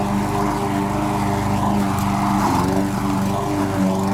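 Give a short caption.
Troy-Bilt push lawn mower's small petrol engine running steadily while cutting grass, heard close up from the handle.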